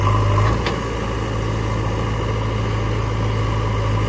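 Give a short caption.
Diesel engine of a JCB 3DX backhoe loader idling steadily, an even low hum.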